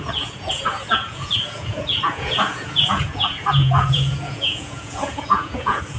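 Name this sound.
chicken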